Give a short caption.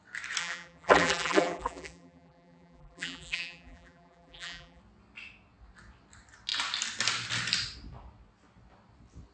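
Several short bursts of rustling and clattering from baby macaques handling a cardboard toy box and plastic toy construction vehicles on a tiled floor.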